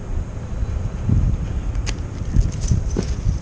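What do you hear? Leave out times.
Dogs at play during a game of fetch.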